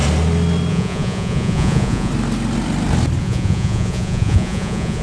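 Ford AU Falcon's 4.0-litre Intech inline-six running loud through a leaking, half-missing exhaust as the car pulls away, its note stepping in pitch about two, three and four and a half seconds in.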